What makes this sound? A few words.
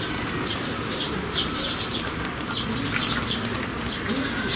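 chirping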